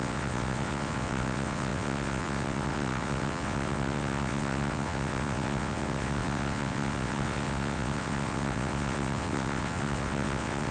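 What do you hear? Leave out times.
Motorised rice threshing machine running steadily as bundles of rice stalks are fed into its drum to strip the grain from the straw. A constant loud machine noise with no let-up.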